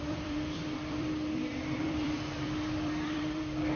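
A motor running with a steady hum at one pitch, over a background of noise.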